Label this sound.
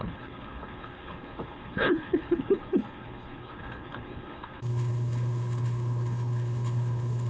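computer keyboard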